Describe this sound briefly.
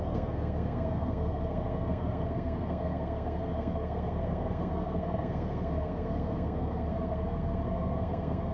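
Caterpillar C9 ACERT straight-six diesel engine of a 2003 Neoplan AN459 articulated transit bus running steadily, a low drone with a steady whine over it, holding the same level and pitch throughout.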